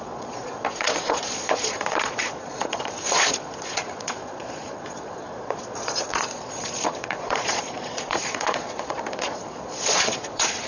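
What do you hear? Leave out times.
Hockey stick and pucks on a plastic shooting pad: the blade scraping across the pad and sharp clacks as pucks are struck, many times over with short pauses between.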